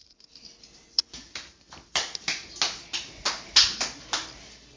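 Quick, sharp slaps on a hard tile floor, about three a second, faint at first and louder from about two seconds in.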